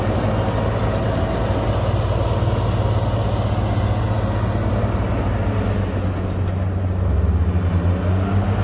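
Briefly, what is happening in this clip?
Heavy diesel engines of a Komatsu D58P bulldozer and a dump truck running continuously.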